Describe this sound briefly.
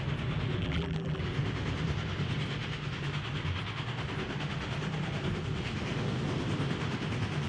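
Freight train rolling past: the steady, unbroken noise of cars going by on the rails.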